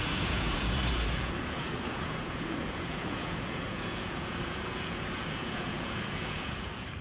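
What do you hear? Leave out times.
Outdoor wind buffeting the microphone.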